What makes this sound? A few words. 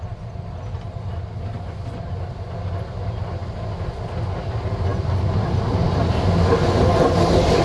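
train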